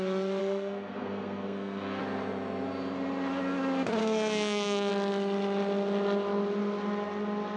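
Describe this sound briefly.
Hyundai i20 WRC rally car's 1.6-litre turbocharged four-cylinder engine running hard at high revs.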